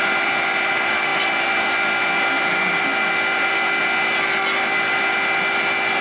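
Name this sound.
CNC spindle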